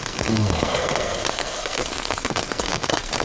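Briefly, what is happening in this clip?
Steady rain pattering on a tarp and the forest floor, full of sharp, close drop ticks.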